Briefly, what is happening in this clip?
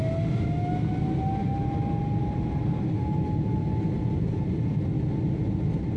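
Boeing 777-300ER's GE90-115B engines heard from inside the cabin, spooling up to takeoff thrust.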